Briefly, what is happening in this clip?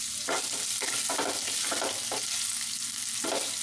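Hot oil sizzling steadily in a nonstick frying pan holding a tempering of mustard seeds, cumin, fennel, green chilli, curry leaves and ginger paste. A flat spatula scrapes and stirs across the pan in several short strokes.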